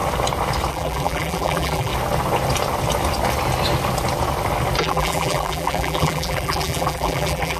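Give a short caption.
Red wine boiling hard and reducing in a stainless steel pan of beef short ribs, a steady bubbling.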